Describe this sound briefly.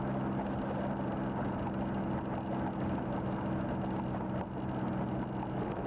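Engine of a 1992 Chevy S10 pickup, its 2.8 V6 pulling steadily at cruising speed, with road noise, heard from inside the cab.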